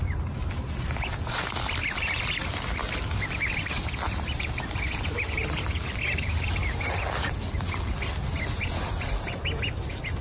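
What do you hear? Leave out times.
A flock of young Pekin, golden and Blue Swedish ducklings peeping.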